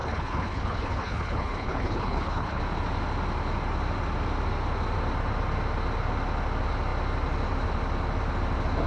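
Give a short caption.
Heavy 45-ton SMV forklift running steadily, its engine and hydraulics working the rotating ingot clamp.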